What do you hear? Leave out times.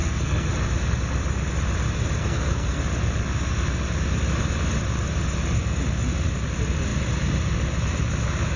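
Helicopter running on the ground at close range: a loud, steady low rotor drone with a thin, constant high whine above it.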